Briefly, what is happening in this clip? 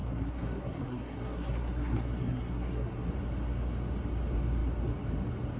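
Steady low rumble of a 500 series Shinkansen heard from inside the carriage, running at reduced speed.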